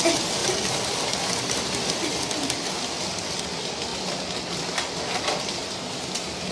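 Large-scale toy train running around its track: a steady whirring motor with the patter and clatter of its wheels on the rails.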